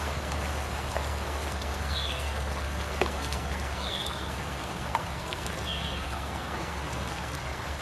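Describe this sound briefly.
Steady rushing of a creek running high after heavy rain, with a couple of faint clicks.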